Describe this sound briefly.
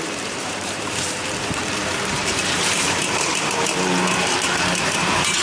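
Steady roadside traffic noise.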